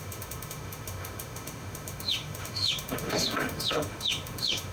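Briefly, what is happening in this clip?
Newly hatched chicken chick peeping.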